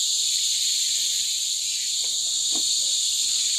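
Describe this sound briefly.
Tropical forest insects buzzing steadily in several high-pitched bands.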